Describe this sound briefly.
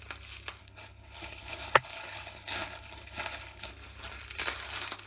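Packaging crinkling and rustling in irregular handfuls as items are handled and unwrapped from a box.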